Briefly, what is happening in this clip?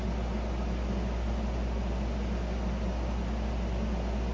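Steady low hum with an even hiss over it, a constant background machine noise that does not change.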